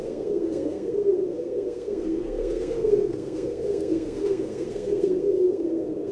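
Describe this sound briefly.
Domestic Andhra pigeons cooing continuously, several birds overlapping, with a few short knocks now and then.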